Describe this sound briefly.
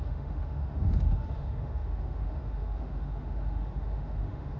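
Car driving on the road: a steady low rumble of engine and tyre noise, with a few brief louder bumps.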